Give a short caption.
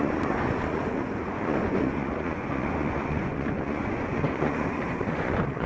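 Wind rushing over a Contour Roam action camera's microphone on a moving bicycle: a steady, even rush of noise.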